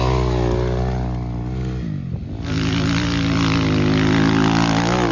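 Dirt bike engine revving hard as it pulls away through soft sand. It drops off briefly about one and a half seconds in, then revs up again.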